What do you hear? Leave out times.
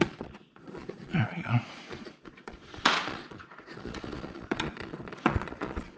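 Scattered knocks, thunks and rustles of hands pulling wires through and around the plastic fender and cage of a side-by-side.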